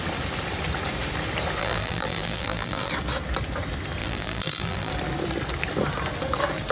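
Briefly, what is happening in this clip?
Thick tomato-onion masala with freshly added ground spices sizzling and bubbling in a kadai while a metal spatula stirs it, scraping and knocking against the pan.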